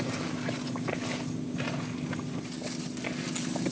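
A hand mixing fish with chopped vegetables and spice paste in a metal bowl: irregular wet squelches and light clicks, over a steady low hum.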